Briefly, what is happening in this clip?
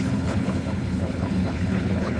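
Electric commuter train (elektrichka) running, heard from inside the carriage: a steady low rumble with faint clicks from the rails, slowly growing louder.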